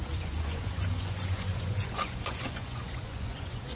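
Stiff paintbrush bristles scrubbing against a cactus's skin in a run of short, scratchy rubbing strokes, brushing at cochineal scale soaked in neem oil. A steady low rumble sits underneath.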